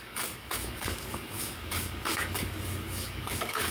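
A deck of tarot cards being shuffled by hand, overhand, making a run of short irregular flicks and slaps, the loudest near the end.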